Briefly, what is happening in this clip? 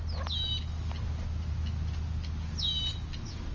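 Small bird chicks peeping: short high calls sliding down in pitch, in three little clusters, over a low steady rumble.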